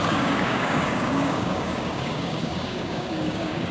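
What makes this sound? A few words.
car tyres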